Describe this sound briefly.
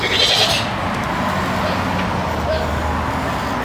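Farm animal calls.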